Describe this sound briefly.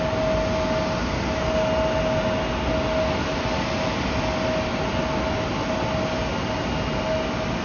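Distant jet engines running steadily across the airfield: a constant high whine over an even rumbling hiss, without the rise of a takeoff run.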